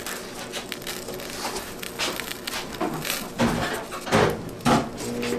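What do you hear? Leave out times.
Kitchen clatter: scattered knocks and rattles of containers and utensils being handled.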